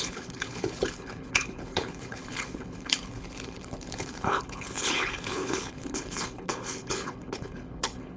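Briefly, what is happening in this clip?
Close-miked eating of crispy fried chicken: crackling of the crunchy batter as it is bitten, chewed and pulled apart, a steady run of sharp crackles and clicks.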